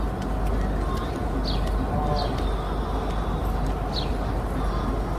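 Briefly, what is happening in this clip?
A small bird calling over and over.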